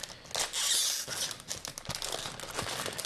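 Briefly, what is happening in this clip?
A small packaging bag being torn open and crinkled by hand.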